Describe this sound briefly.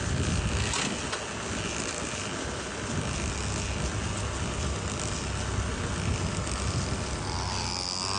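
Diesel engine of a Kubota 70 rice combine harvester running steadily, with wind on the microphone.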